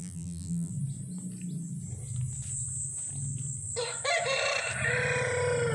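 A rooster crows once, a single call of about two seconds starting about four seconds in. Under it run a steady low hum and a thin high whine.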